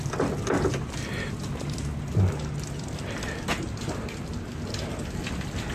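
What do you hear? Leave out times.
A few sharp clicks and knocks among rustling handling noise, from a hand working the chrome sissy bar's mounting hardware on the motorcycle.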